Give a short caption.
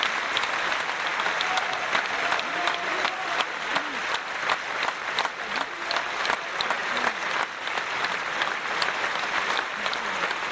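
Large audience applauding steadily, a dense, unbroken mass of hand claps.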